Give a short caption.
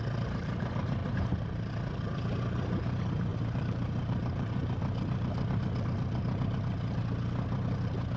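Yamaha outboard motor driving a small inflatable boat, running steadily.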